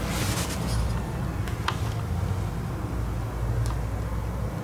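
Small clicks and ticks of tools and parts being handled in a smartphone repair, with one sharp click about two seconds in, over a low steady hum.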